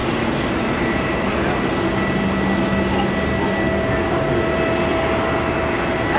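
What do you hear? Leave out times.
Jet engines of a Boeing 777-200ER at taxi power: a steady rumble with a high, even whine.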